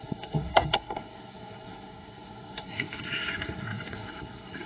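Disposable razor scraping stubble under the nose in short, faint strokes, with a couple of sharp clicks about a second in and a longer rasp a little past halfway.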